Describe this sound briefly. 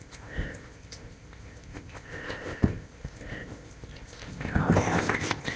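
Nigerian Dwarf goat biting and chewing a hand-held carrot.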